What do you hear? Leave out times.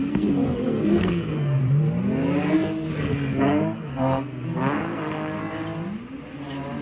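Toyota Chaser's big-turbo 2JZ straight-six revving hard under drift. Its pitch swings up and down over and over as the throttle is blipped and held, with sharp cracks here and there.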